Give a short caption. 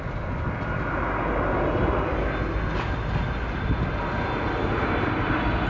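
Boeing 747-400F freighter's four jet engines on landing approach: a roar that swells as the aircraft passes close by, with high whining fan tones that drift slightly in pitch.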